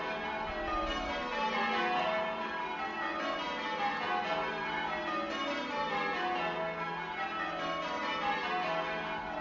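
A ring of church tower bells ringing changes, the bells struck one after another in repeating rows that run from high to low.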